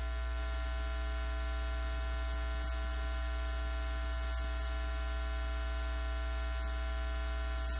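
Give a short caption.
Steady electrical buzz: a heavy low mains-type hum under a piercing high whine and many fixed tones, with no speech coming through. It is a recording fault or interference on the sound track.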